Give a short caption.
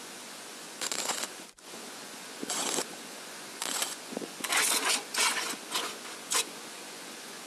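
MIG welder tack-welding square steel tubing.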